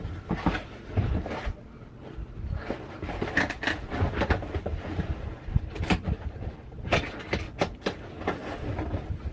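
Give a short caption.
A cardboard shipping box being handled and opened: scraping, tearing and rustling of cardboard and packing tape, with scattered knocks and thumps.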